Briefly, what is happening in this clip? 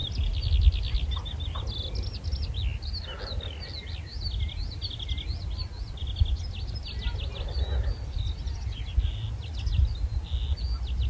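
Small songbirds chirping and trilling.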